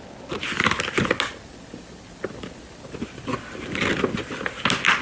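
Pages of a large paperback workbook being turned and handled: paper rustling and crinkling in two bouts, about a second in and again near the end, each ending in a sharp crisp snap of the page.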